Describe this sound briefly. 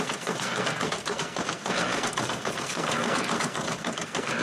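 Small wooden threshing machine, driven by an animal-powered horse gin, running with a fast, even rattling clatter as wheat is threshed through it.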